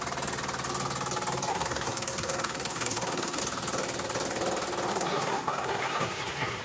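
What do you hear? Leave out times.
GX218 drum wood chipper running steadily.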